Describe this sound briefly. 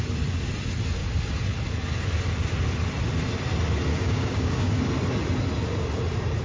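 Passenger train coaches rolling past at the platform: a steady rumble of steel wheels on the rails.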